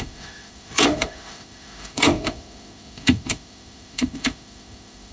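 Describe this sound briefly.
Pushbutton switches on a Fisher CA-800 amplifier's front panel clicking as they are pressed.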